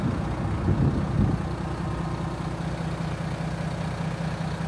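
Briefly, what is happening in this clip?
Volvo FM450 truck's 13-litre six-cylinder diesel idling steadily, with a few knocks along the way.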